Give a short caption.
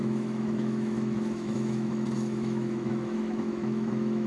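Fire truck's engine running steadily to drive its water pump, a loud drone that holds one pitch throughout.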